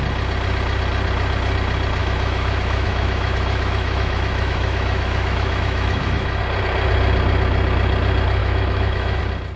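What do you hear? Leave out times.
John Deere loader's diesel engine idling steadily.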